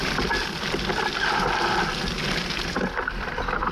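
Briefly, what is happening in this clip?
Mountain bike ridden along a muddy singletrack: a steady rush of tyres through sticky mud and wind on the microphone, with the bike rattling over the ground and a couple of sharp knocks from bumps.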